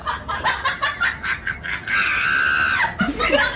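Quick bursts of laughter, then a single long, high-pitched scream about two seconds in, followed by more laughter.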